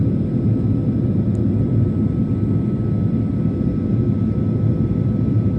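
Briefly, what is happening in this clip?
Steady airliner cabin noise from a window seat: engines and rushing air.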